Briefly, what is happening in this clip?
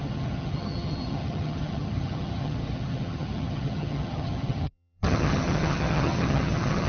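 Floodwater of a swollen river rushing over a low weir (anicut): a steady rush of water.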